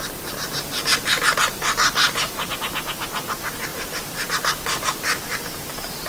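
Green woodpecker nestlings begging inside the nest hole as the adult feeds them: a rapid rattle of short, raspy pulses that comes in bouts, loudest about one to two seconds in.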